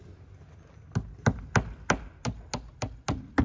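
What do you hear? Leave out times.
Hammer driving nails to fasten vinyl siding to the wall.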